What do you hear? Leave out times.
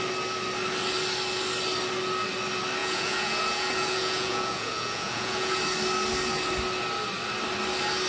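Black & Decker 20-volt cordless stick vacuum running steadily with a high motor whine. Its brush head is pushed back and forth over carpet, and the sound swells and dips slightly with the strokes.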